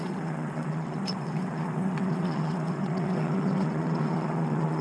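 A boat motor drones steadily at a low pitch, growing slightly louder through the stretch.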